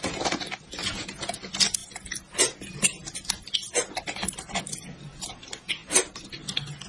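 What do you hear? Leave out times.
Close-miked eating: wet chewing and lip-smacking, with irregular sticky clicks and crackles as braised meat and cartilage are pulled off a spicy sheep head by hand.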